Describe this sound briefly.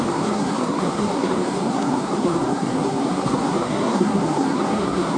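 River water rushing steadily over rocks.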